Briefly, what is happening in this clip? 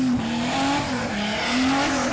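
Off-road buggy's engine revving hard, its pitch rising and falling again and again.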